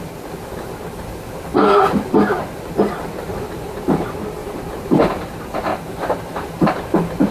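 A person coughing and clearing their throat: one hard cough about one and a half seconds in, then a string of short coughs and throat-clearing sounds over the next five seconds. A 3D printer runs faintly underneath.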